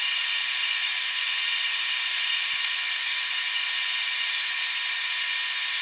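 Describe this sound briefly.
Steady motor whir and hiss, like a power tool or fan running, with no pauses or changes in speed.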